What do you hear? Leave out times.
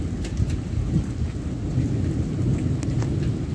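Thunderstorm.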